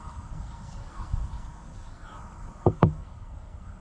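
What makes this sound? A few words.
cat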